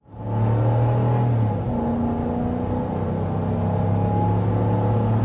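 Ram 1500's Hemi V8 engine pulling as the truck drives, heard from inside the cab, with a low, steady engine note that changes about one and a half seconds in as the 8-speed automatic works through the gears.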